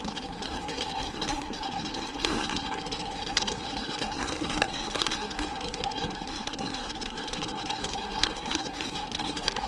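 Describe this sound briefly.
Bicycle rolling over a bumpy dirt farm track, with the bike and camera mount rattling and knocking constantly over a steady hum and a faint steady whine.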